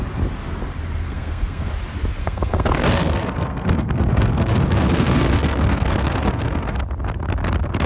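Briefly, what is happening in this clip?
Strong wind buffeting the microphone, with the rush of rough sea breaking white along a ship's bow as it pushes through the waves.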